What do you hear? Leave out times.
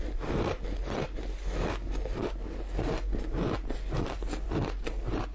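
Shaved ice being bitten and chewed close to a clip-on microphone: a steady, dense run of crisp crunches.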